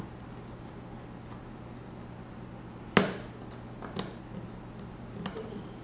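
Hand hex driver tightening the top-plate screws on a carbon-fibre drone frame: small handling clicks and taps, with one sharp knock about three seconds in and lighter ones about a second and two seconds later.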